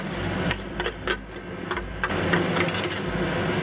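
Minced green onions tipped from a metal bowl into a hot wok of chicken in sauce, with several sharp knocks as the bowl and utensil strike the wok. A faint sizzle from the still-hot sauce and a low steady hum run underneath.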